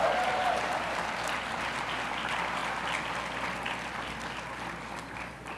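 Banquet audience applauding an announcement, the clapping slowly dying away.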